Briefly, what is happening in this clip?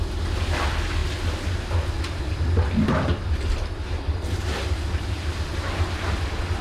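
Water boiling hard in a large copper pot, stirred with a long wooden-handled paddle that makes irregular splashes and knocks, over a steady low rumble.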